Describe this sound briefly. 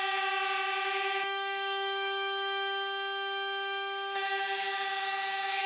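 Ryobi rotary cutter running with a steady high-pitched whine as its bit cuts a round hole through a plastic trash-bin lid.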